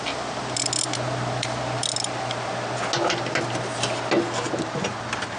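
Hand ratchet and socket working a stuck engine-mounting bolt through a steel mower deck: two short bursts of rapid ratchet clicking and several sharp metallic knocks, over a steady low hum.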